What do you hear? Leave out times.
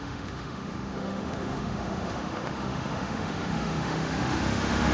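Mahindra Thar on a hill road, first as a steady rumble from inside the cab.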